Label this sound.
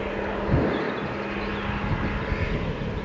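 aircraft engine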